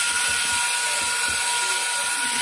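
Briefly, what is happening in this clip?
Electric leg actuators of an HG P805 1/12-scale Patriot launcher trailer running together as the four support legs slowly lower, a steady two-pitched whine.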